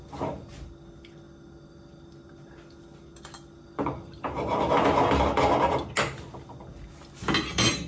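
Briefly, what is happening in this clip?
Penne in beet purée being stirred and tossed in a small frying pan: a series of clinks and knocks from the spatula and pan.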